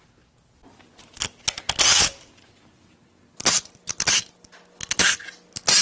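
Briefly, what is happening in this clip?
A cordless power tool run in several short bursts to back bolts out of the front of an engine, with short metallic rattles between bursts.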